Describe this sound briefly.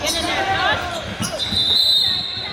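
Game sounds in a large, echoing gym: a basketball bouncing on the hardwood court and players moving, under the steady talk of spectators.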